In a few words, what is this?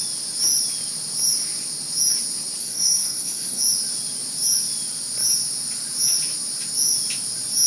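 insects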